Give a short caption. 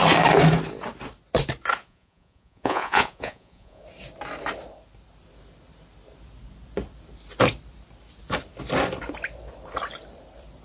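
Handling sounds of a small brass planter part being worked in a plastic tub of green liquid with wooden sticks: scattered clicks, knocks and scrapes.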